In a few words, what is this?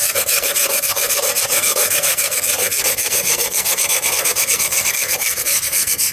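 rubbing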